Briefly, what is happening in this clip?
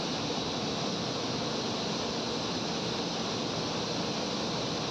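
Loud, steady, unchanging roar of running flour-mill machinery.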